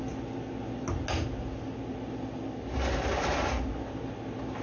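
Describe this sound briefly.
Metal fork clinking and knocking against a stainless steel saucepan while stirring and lifting noodles.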